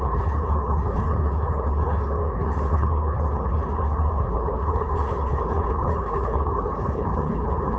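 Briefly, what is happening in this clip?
Steady low hum and rumble from a Siemens-Duewag U2 light-rail car, even in level with no rise or fall in pitch.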